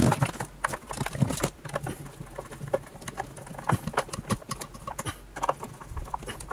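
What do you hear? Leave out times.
A screwdriver driving the motor's remaining mounting screws into the vacuum cleaner chassis: irregular clicks, taps and scrapes of the tool, screws and parts being handled.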